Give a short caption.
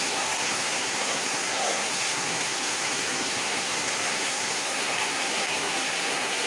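Beas River in flood: a steady rush of fast, muddy floodwater.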